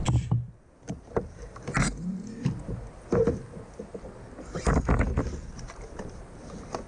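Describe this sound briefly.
Choppy sea water slapping and splashing against a Hobie kayak's hull.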